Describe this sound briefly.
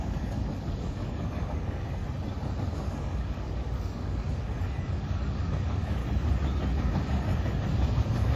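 Freight train cars rolling past.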